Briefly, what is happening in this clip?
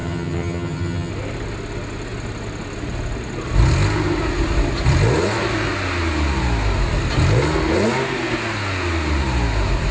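Porsche 997.2 Carrera 4 GTS flat-six on its stock exhaust, heard at the tailpipes.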